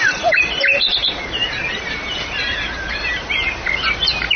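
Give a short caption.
Woodland birdsong: several birds chirping.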